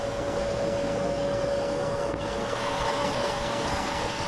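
HEPA vacuum running steadily with a constant whine, its metal wand sucking foamed cleaning agent and decomposition residue up off a car's floor carpet. A second, higher tone joins about three seconds in.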